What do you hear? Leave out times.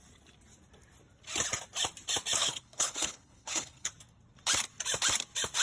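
Airsoft guns firing.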